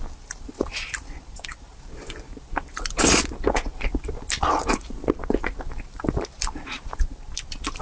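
Mouth sounds of a person eating soft cream cake from a spoon: wet smacking and chewing in a quick run of short clicks, with a few louder smacks.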